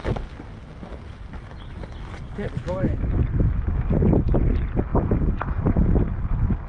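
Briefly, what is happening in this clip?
Wind buffeting the microphone.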